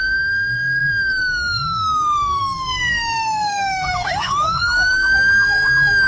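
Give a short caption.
Recorded emergency-vehicle siren played from a smartphone.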